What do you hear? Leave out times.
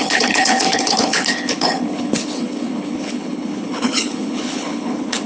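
Metal wire whisk beating an egg in a glass bowl.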